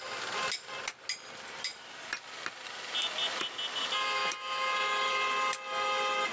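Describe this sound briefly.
Heavy butcher's cleaver chopping goat meat and bone on a wooden log block: about fifteen sharp, irregular blows.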